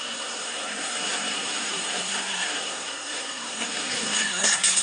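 Small electric motor of a homemade polishing bench running steadily, spinning a sanding disc on a long shaft, with an even hum. A couple of sharp knocks near the end.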